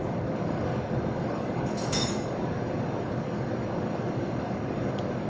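A single short, ringing clink of tableware about one and a half seconds in, over steady room noise.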